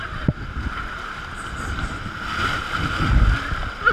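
Whitewater rapids rushing and splashing around an inflatable raft, with wind buffeting the microphone and a heavy low rumble past the middle. One sharp knock comes about half a second in.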